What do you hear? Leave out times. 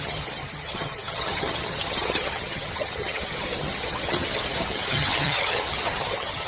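Small sea waves lapping and washing around algae-covered rocks in shallow water.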